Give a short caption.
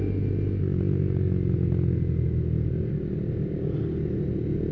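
Yamaha Vixion R's single-cylinder engine running as the motorcycle rides along at a moderate pace, its pitch rising and falling gently with the throttle.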